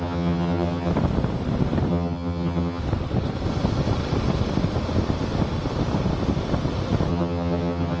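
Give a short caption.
Motorcycle being ridden at road speed, its engine running steadily under heavy wind noise on the microphone.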